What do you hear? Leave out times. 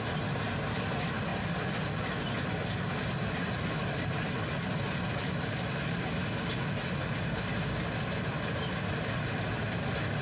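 Bizon combine harvester running at a steady pitch while cutting and threshing a standing crop; its engine and machinery make a constant, even drone.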